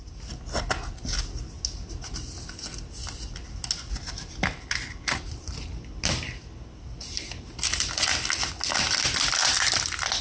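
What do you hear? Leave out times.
Foil wrapper of a Prizm football card pack being torn open and crinkled by hand.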